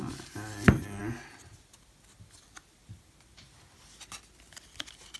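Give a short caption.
Baseball trading cards being flipped through and slid against one another in the hands: faint rustles and light ticks of card stock.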